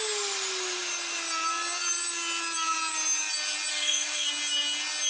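Small electric rotary tool with a sanding drum spinning up with a rising whine, then running steadily as it grinds rust off the face of a steel brake disc, its hum sinking slightly under load. It stops near the end.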